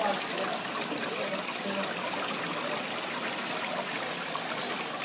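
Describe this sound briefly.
Running water trickling and splashing steadily over sea squirts in a plastic basket as they are rinsed and rubbed by hand.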